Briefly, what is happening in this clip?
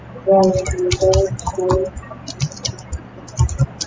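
Typing on a computer keyboard: several short runs of quick keystrokes with brief pauses between them.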